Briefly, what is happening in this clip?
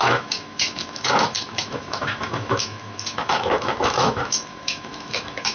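Pizza cutter wheel rolling through a baked pizza: faint, irregular crunches and clicks as it cuts through the crust, with a few louder strokes.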